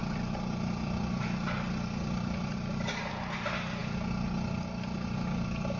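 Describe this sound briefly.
Coffee vending machine running steadily, a loud, even hum as it dispenses brewed coffee into a paper cup.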